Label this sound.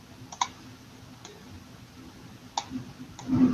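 mouse click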